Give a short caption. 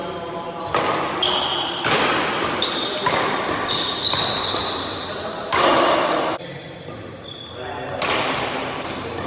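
Badminton rally in a reverberant hall: repeated sharp racket strikes on the shuttlecock, with short high squeaks of shoes on the wooden court.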